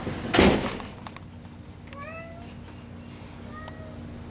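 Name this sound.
cat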